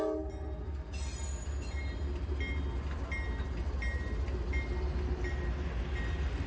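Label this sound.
train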